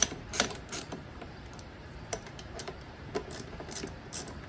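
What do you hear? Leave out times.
Hand ratchet clicking as it tightens down the front brake caliper mounting bolts.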